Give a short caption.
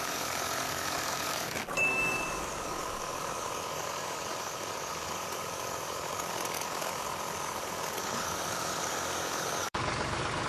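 Small electric motor driving a miniature homemade flour mill, running steadily as it grinds grain into flour.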